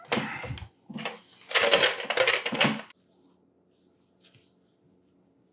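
Black plastic mandoline slicer being unfolded and stood on a wooden cutting board: a string of plastic clacks and rattles, loudest about one and a half to two and a half seconds in.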